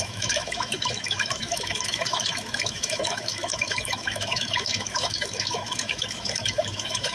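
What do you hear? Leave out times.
Aquarium water trickling and splashing steadily, with fine drips, as from a filter's water return falling into the tank.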